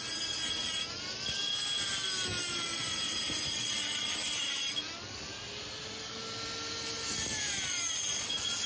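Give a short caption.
Flex-shaft rotary tool spinning a cut-off wheel, grinding through a steel weld: a high whine over a grinding hiss, the pitch sagging each time the wheel bites into the metal and climbing back as it eases off.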